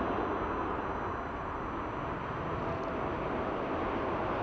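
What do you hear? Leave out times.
Jet airliner arriving.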